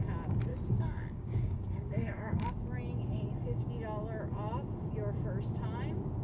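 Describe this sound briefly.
A woman talking over the steady low rumble of road and engine noise inside a moving car's cabin.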